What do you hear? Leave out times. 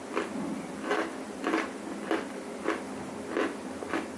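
Close-miked crunching of dry grey eating clay (black hole nakumatt).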